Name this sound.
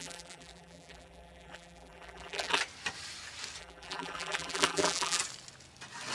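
rake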